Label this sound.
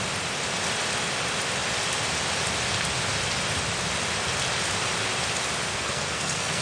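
rain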